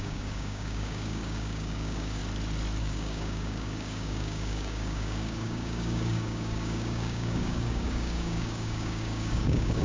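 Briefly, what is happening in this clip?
Jon boat's outboard motor running steadily under way.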